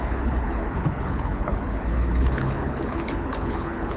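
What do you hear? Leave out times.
Small clicks and light metallic rattles of a 2.5-inch SSD.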